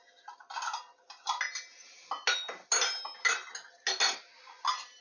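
Utensils clinking and tapping against a glass mixing bowl while sugar goes into softened cream cheese: a string of sharp, irregular clinks, several with a brief ring.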